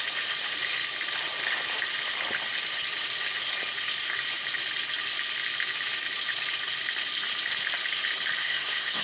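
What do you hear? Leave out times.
Steady hiss and sizzle of water boiling on a hot wood-burning tent stove.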